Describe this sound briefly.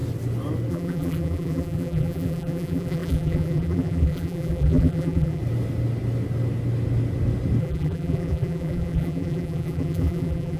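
A steady low hum runs unbroken through the room. Over it come faint rustles of plastic raffia strands being pulled apart by hand.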